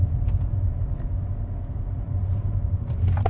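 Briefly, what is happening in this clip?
A Mazda saloon passes close by at speed.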